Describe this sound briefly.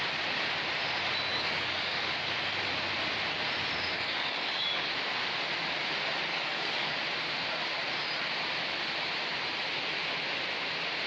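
Heavy typhoon rain falling steadily, a constant even hiss, with a few faint short high chirps over it.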